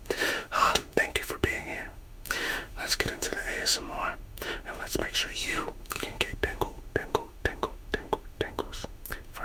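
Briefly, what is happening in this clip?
A man whispering close to the microphone: soft, breathy ASMR-style talk.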